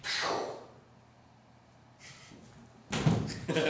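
A short hissing burst just after the start, a quiet pause, then a heavy thud on the stage floor about three seconds in, followed by audience noise.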